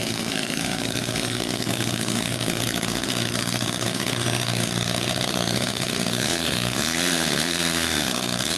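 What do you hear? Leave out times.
Handmade 50cc four-stroke petrol boxer twin engine running steadily.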